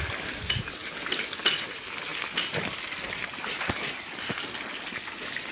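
Water from a hose jet spraying and pattering onto a new brick wall as a steady hiss: the fresh brickwork being watered to cure it.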